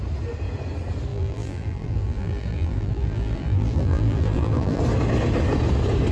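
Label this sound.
freight train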